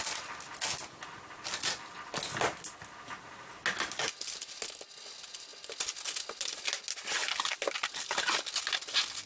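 Small items being packed into a hard black plastic case: plastic-wrapped first-aid packets crinkling, and a metal stove and other small objects clicking and knocking against the plastic, in irregular clusters of sharp clicks and rustles.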